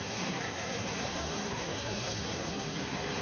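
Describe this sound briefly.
Freight train rolling past at close range: a steady, loud noise of steel wheels on rail, with a faint metallic ringing and occasional clicks from wheels passing over rail joints.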